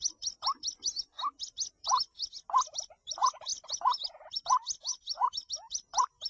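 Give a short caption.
White-breasted waterhen chicks calling for their parent.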